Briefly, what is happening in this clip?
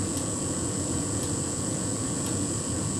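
Hotpoint heat pump tumble dryer running steadily mid-cycle, its drum turning a duvet: an even mechanical hum with a faint steady high tone over it.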